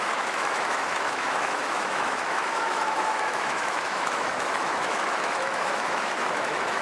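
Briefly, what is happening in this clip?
Audience and performers applauding: dense, steady clapping from a full hall.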